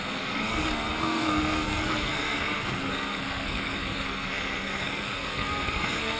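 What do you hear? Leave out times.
Ski-Doo snowmobile engine running at a steady cruising speed, with wind rumbling on the microphone.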